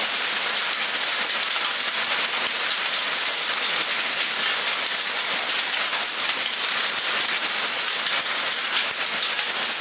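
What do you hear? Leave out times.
Heavy rain mixed with hail pelting puddled, flooded ground: a dense, steady hiss of countless small impacts.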